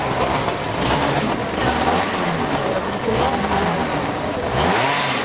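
Moped engines running, with indistinct voices behind; a sharp knock right at the start.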